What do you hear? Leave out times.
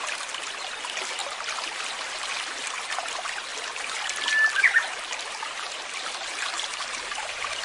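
Steady rushing noise like running water.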